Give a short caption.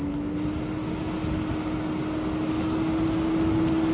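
Peterbilt 386 truck tractor's diesel engine pulling along.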